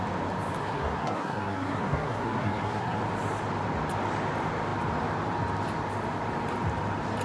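Steady background hum and hiss with a thin constant tone, a few faint sharp ticks over it as food is picked apart by hand on a metal tray.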